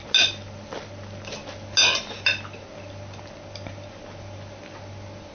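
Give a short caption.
Cutlery clinking against a plate while eating.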